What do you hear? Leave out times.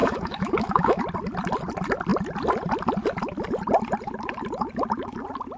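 Water bubbling, a dense, continuous stream of small bubbles making many quick rising blips.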